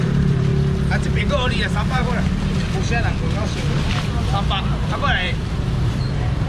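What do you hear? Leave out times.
Street-market background: a steady low engine rumble under scattered talking voices from the crowd.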